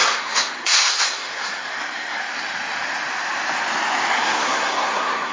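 A car passing on the road: tyre and engine noise swelling to a peak about four and a half seconds in, then fading. Two brief scuffing noises near the start are the loudest moments.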